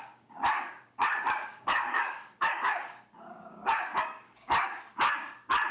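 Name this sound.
dog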